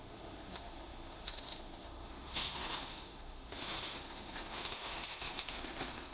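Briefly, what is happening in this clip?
Metal wire shopping trolley being pulled free of a row of nested trolleys and pushed over asphalt.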